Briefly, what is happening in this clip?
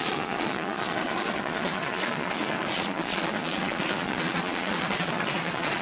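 Two steam locomotives double-heading a train and working hard.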